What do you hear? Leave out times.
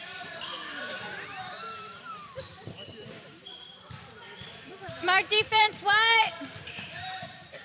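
Indoor basketball game sounds: a basketball bouncing and sneakers squeaking on the hardwood court, under the chatter of spectators in an echoing gym.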